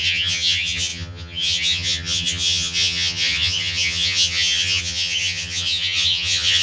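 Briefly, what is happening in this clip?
A colony of budgerigars chattering and chirping together: a dense, unbroken high twittering of many birds at once, dipping briefly a few times.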